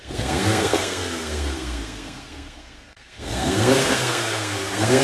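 Mk7 VW GTI's 2.0-litre turbo four-cylinder, fitted with a CTS Turbo high-flow catted downpipe and the stock cat-back exhaust, heard at the tailpipes. It idles quietly, then is revved in quick blips, three in all. Each time the pitch shoots up sharply and then falls away slowly.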